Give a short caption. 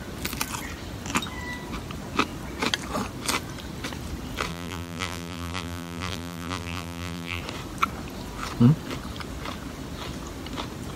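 A person eating instant pancit canton noodles with chopsticks: faint chewing and small mouth clicks throughout.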